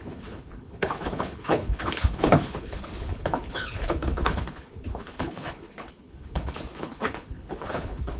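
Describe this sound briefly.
Several kittens scampering and wrestling on the fabric floor of a pop-up playpen: irregular scuffling, rustling and soft paw patter, coming in spells with short lulls.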